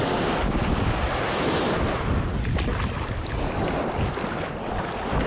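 Wind buffeting the microphone over breaking surf, a steady rushing noise.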